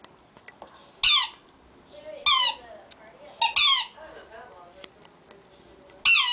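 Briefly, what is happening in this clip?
Orange rubber squeaky toy squeaked by a Tibetan terrier biting down on it.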